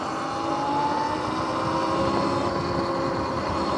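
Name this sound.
electric dirt bike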